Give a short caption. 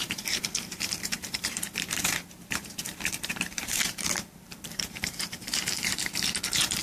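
Miniature pinscher chewing a crisp lettuce leaf: irregular crunches and tearing, with pauses in between.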